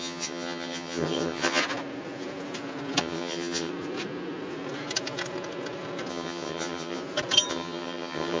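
Irregular metallic clicks and clinks of a hand spanner working on the alternator's mounting bolts as they are tightened onto the bracket, louder in a cluster near the end.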